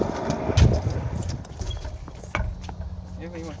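Stunt scooter on concrete skatepark obstacles: a rough rolling sound, then a sharp hard knock about a second in and a second, lighter knock past the middle.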